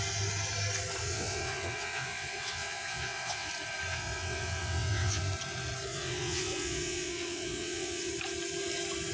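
Hands sloshing and stirring shallow muddy water while feeling for fish, over a steady hum, with a few small clicks.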